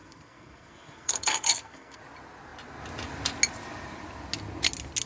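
Metal hand tools clinking and clattering as they are handled: a few sharp clinks about a second in, another just past three seconds, and more near the end. A 13 mm socket is being found for a ratchet.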